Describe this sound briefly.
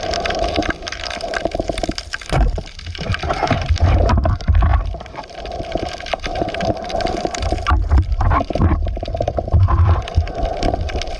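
Shallow seawater sloshing and gurgling around the camera as it moves through seagrass, with uneven low rumbling surges and scattered knocks.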